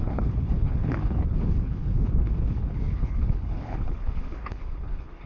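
Outdoor wind buffeting the microphone, a loud, uneven low rumble, with a single sharp click about four and a half seconds in.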